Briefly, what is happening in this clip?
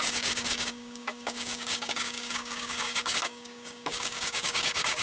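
A paintbrush's bristles stroking back and forth over a wet painted six-panel door, in repeated swishing strokes with short pauses and a few sharp knocks, over a steady low hum.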